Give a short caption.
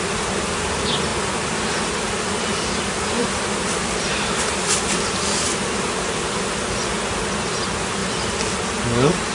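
Many honeybees buzzing steadily in the air around an open hive they have just been installed into.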